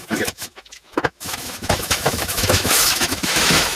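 A cardboard shipping box being cut and opened: scattered scrapes and clicks, then rustling of cardboard and packaging, with a sharp knock about two seconds in.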